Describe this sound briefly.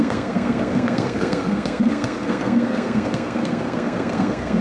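Countertop blender running at speed, chopping tomatoes, onion, cilantro and jalapeños into salsa.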